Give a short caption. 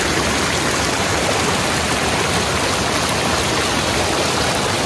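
Snowmelt stream rushing steadily.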